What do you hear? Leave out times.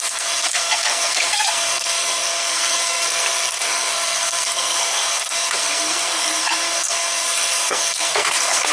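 Boards being handled on a saw table, with scattered knocks and clicks.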